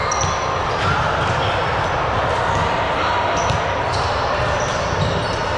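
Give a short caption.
Indoor gym game sound: a ball bouncing on the hard court floor amid echoing hall noise, with short high squeaks scattered throughout and faint distant voices.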